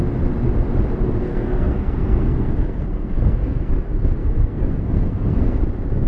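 Steady wind and engine noise of a Honda CB500X motorcycle riding at highway speed, with wind rushing over the microphone.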